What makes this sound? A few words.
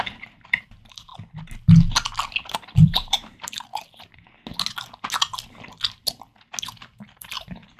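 chewing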